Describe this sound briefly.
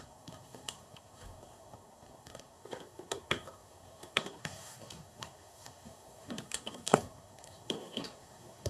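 Plastic Lego bricks clicking and tapping as they are handled and pressed together, in scattered quiet clicks.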